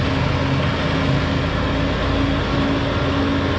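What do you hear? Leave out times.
Bobcat S590 skid-steer loader's diesel engine running steadily under load with a 66-inch Brushcat rotary mower, a deep drone with a steady hydraulic whine.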